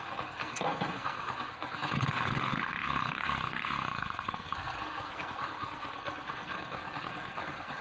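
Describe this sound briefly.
Small motorcycle engine, freshly rebuilt with a 110 cc cylinder kit, running at idle just after being started.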